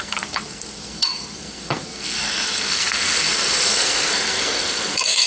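Chicken broth poured from a glass measuring cup into a hot skillet of sautéed onions, peppers and flour, sizzling with a steady hiss for a few seconds. A few sharp clicks come first, and a short rattle comes near the end.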